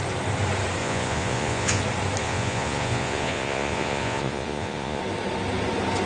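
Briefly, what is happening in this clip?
Ghee simmering in a steel karahi over a gas burner: a steady hiss under a constant low mechanical hum.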